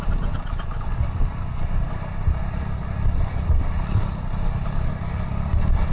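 Honda Win two-stroke motorcycle riding over a rough dirt track: a loud, uneven low rumble of engine and wind on the microphone, with a couple of knocks as the bike jolts.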